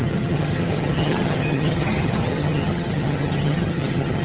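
Volvo B7RLE bus's six-cylinder diesel engine and drivetrain running with a steady low drone, heard from inside the passenger cabin as the bus drives along.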